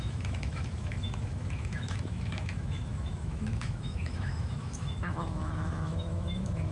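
A cat gives one long drawn-out meow of about two seconds, starting about five seconds in, over scattered soft clicks of cats crunching dry kibble.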